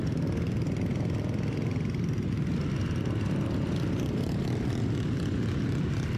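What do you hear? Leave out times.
Steady low rumble of wind buffeting the microphone, mixed with engine and road noise, as heard riding a Honda LEAD125 scooter.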